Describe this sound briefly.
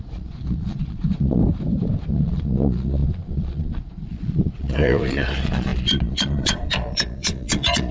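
A hammer taps a steel punch against the broken-off bolt in a dozer's track-frame roller mount.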